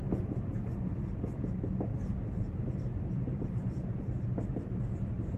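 Dry-erase marker writing on a whiteboard: faint, irregular short scratches and taps as the letters are stroked out, over a steady low hum.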